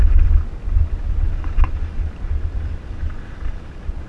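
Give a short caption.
Mountain bike riding over a dirt and rock trail, heard from a helmet camera.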